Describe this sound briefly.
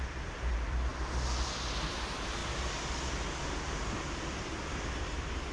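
Steady highway road noise from a moving vehicle, tyres on the road with other vehicles swishing past several times.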